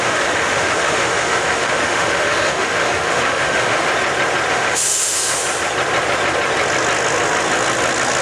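Pulling tractor's diesel engine idling with a steady, fast clatter. A short hiss cuts in about five seconds in.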